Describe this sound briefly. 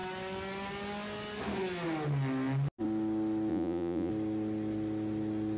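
Supercharged Honda K20 inline-four in an EG Civic hatch making pulls on a chassis dyno.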